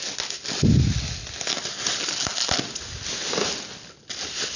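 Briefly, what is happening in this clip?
Plastic bubble wrap crinkling and crackling as it is pulled and peeled off a ceramic plate, with packing tape being torn loose.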